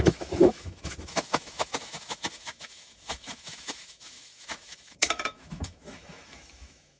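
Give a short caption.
A parcel being unpacked by hand.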